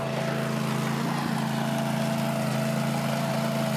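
Walk-behind trencher's small engine running steadily, with a constant hum, as its digging chain cuts a trench through lawn.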